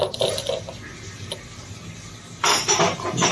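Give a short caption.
Chrome and brass parts of a Jaquar basin mixer's cartridge assembly clicking and scraping in the hands as the cartridge is worked loose from its threaded housing.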